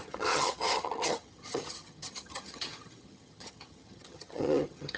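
Cardboard box being slid out of its cardboard sleeve, with short strokes of paper rubbing and scraping and a light tap partway through.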